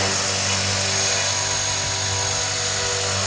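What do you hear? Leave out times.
Blade 330S electric RC helicopter in flight.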